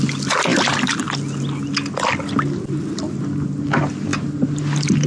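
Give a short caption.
Water splashing and sloshing against the side of a kayak as a hooked redfish thrashes at the surface and is grabbed by hand. It comes in about five separate splashes, over a steady low hum.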